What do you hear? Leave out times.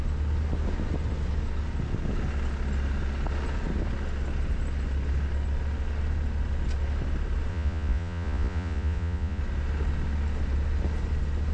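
Land Rover Discovery 1's 300Tdi four-cylinder turbodiesel running steadily as the vehicle is driven over a rough dirt trail.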